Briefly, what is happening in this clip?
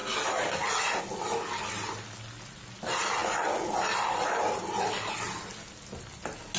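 A steel ladle stirring a bubbling, sizzling Mysore pak mixture of gram flour and sugar syrup in a non-stick pan over a low flame, in four long scraping sweeps.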